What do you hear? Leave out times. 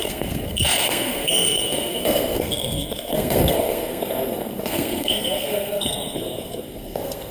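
Badminton being played on a hardwood gym floor: repeated sharp knocks and thuds from racquet hits and footsteps, with short high squeaks of sports shoes, in an echoing hall. Voices carry in the background.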